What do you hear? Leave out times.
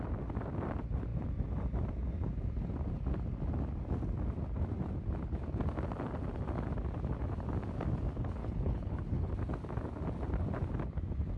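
Steady wind buffeting on a motorcycle-mounted microphone while riding at road speed, a loud low rush that covers everything else.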